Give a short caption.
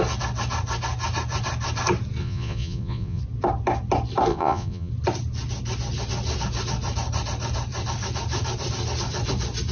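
Knife and small digging tools scraping and picking at crumbly plaster dig-kit bars in quick, scratchy strokes.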